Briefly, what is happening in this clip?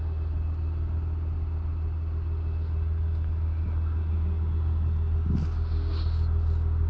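The 2024 Cadillac CT5-V's twin-turbo 3.0-litre V6 running steadily, heard from the driver's seat: an even low hum at a constant pitch with no revving.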